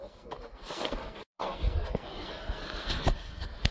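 Handling noise from a handheld camera rubbing against a padded ski jacket and being moved about: low bumps and rustling with a few sharp clicks. The sound cuts out completely for a moment about one and a half seconds in.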